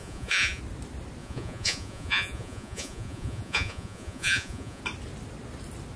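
Metal spoon clinking and scraping against a plate as food is scooped up, about seven short clinks spread over the few seconds. The first, about half a second in, is the loudest.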